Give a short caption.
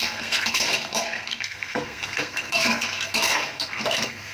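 Metal spatula scraping and clattering against a wok while shell-on crab pieces and green mussels are stirred through a thick sauce, over a steady frying sizzle.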